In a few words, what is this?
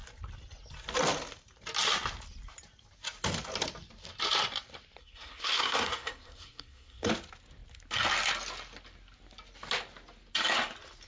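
impacts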